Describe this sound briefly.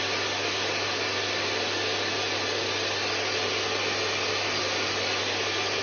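Hair dryer running steadily.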